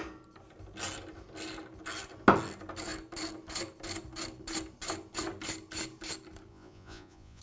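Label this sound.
ratchet wrench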